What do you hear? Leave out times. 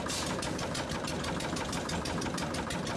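Ruston & Hornsby VTO diesel engine of a generator set running steadily, its diesel knock beating fast and even.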